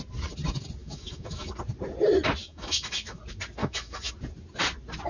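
Hands gathering chopped bell pepper pieces off a bamboo cutting board into a bowl: faint scraping and rustling, with a few sharp clicks and knocks as pieces and fingers hit the board and bowl.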